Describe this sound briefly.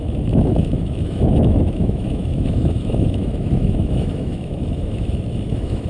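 Bicycle rolling fast downhill on a snowy dirt road, heard as a low rumble of wind and road noise on the camera's microphone that surges in irregular gusts.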